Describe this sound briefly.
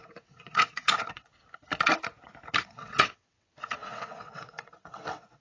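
A hard plastic toy figure being fitted into the seat of a small plastic toy car by hand.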